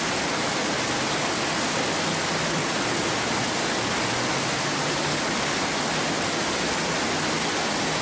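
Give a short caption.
Steady rush of whitewater rapids: a river churning through large standing waves.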